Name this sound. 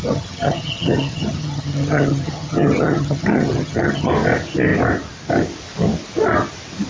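pig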